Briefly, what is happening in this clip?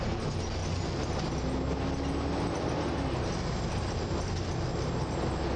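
Volvo B7TL double-decker bus under way, heard from inside: a steady engine drone and road noise with a loud hoover-like whine.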